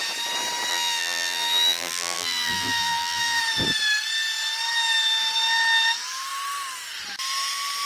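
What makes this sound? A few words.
trim router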